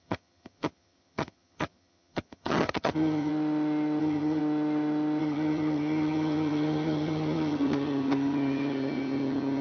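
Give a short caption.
A run of sharp, irregular clicks.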